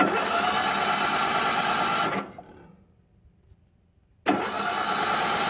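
Craftsman LT2000 riding mower's Briggs & Stratton 19.5 hp engine cranking on its electric starter in two tries, about two seconds and then about a second and a half, without catching. It turns over but won't fire since the mower hit a stump; the owner wonders whether the flywheel was sheared.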